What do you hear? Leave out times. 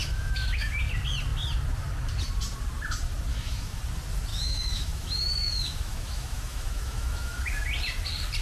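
Wild songbirds chirping and calling, with many short notes and brief phrases scattered throughout.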